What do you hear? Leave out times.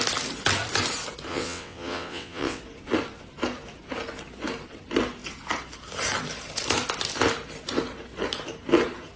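Teeth biting and crunching through a frozen block of pink ice.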